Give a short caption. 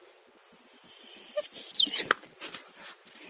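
Blue nose pit bull puppy whining.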